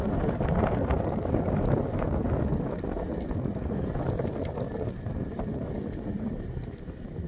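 Wind rushing over the microphone of a moving scooter, mixed with the rumble of its wheels rolling on concrete sidewalk, with a few small clicks and rattles.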